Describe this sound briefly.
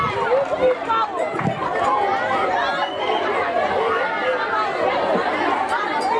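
Crowd chatter: many young voices talking and calling out at once.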